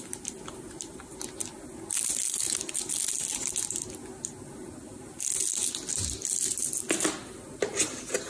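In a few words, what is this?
plastic bag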